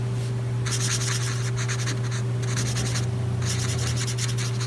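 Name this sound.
marker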